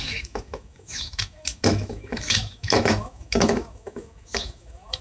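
Small toy Ford Mustang car being handled and turned against a painted surface: a run of irregular light clicks and taps, dying away near the end.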